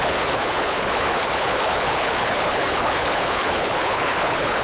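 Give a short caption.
Loud, steady hiss of open-squelch FM static from an Icom ID-5100 transceiver tuned to the PO-101 satellite's 145.900 MHz downlink. No station is transmitting through the satellite.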